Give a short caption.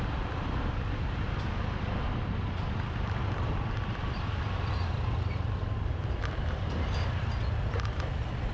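Honda motorbike engine running steadily with road and tyre noise, heard from the rider's seat.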